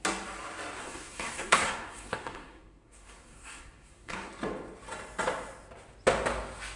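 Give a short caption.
A thin plywood sheet handled against a wooden table frame: a series of separate knocks and short scraping slides.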